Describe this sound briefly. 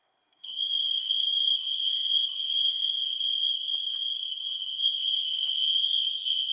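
Male tree cricket singing close to the microphone, wings raised and rubbing together.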